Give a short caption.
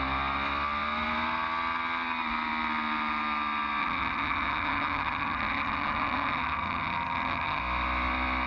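Ducati Panigale V4 motorcycle's V4 engine running hard around a circuit, its pitch repeatedly climbing under acceleration and falling away, with sudden steps in pitch at gear changes.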